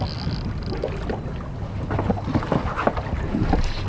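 Small waves lapping and slapping irregularly against a boat's hull. A fast high ticking in the first second or so, and a low steady hum comes in near the end.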